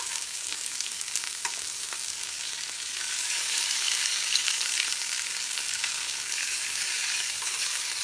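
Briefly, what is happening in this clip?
Oil sizzling steadily around two masala-coated red snapper shallow-frying in a pan, with a few light clicks of a spoon against the pan as the fish are turned.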